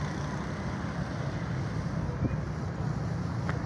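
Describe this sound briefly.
Steady road traffic noise.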